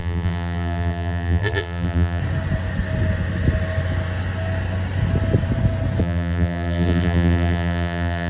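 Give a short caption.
Loaded diesel dump truck labouring up a hill toward and past the listener, its engine droning low under a steady high whine that grows louder as it comes close.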